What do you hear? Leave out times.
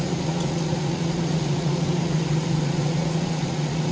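Steady low electrical hum with a slight buzz, unchanging throughout.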